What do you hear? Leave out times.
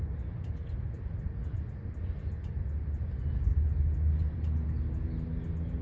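A steady low engine rumble with a faint hum over it.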